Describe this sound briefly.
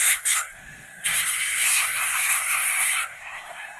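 Rotary nail grinder whirring against a dog's toenails: three brief touches.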